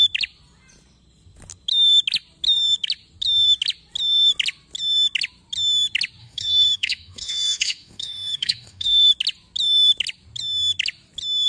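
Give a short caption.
Prenjak calling.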